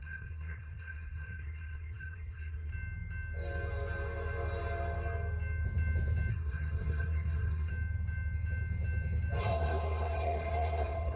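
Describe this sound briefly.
Railroad crossing bell ringing steadily while an approaching Amtrak San Joaquins passenger train sounds its horn in four blasts for the grade crossing, with the train's rumble growing louder through the horn sequence.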